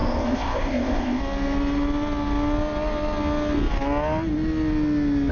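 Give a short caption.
Kawasaki Ninja sportbike engine revving under stunt riding.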